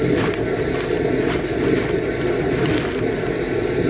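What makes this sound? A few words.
water jet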